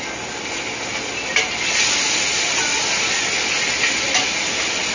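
Corned beef frying in a pan, sizzling steadily and getting louder about one and a half seconds in, with a few light clicks of a spatula stirring against the pan.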